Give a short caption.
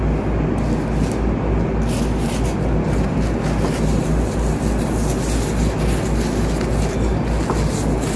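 Gloved fingers rubbing and pressing a fried doughnut into a plate of granulated sugar: a steady, gritty scratching of sugar crystals, over a constant low hum.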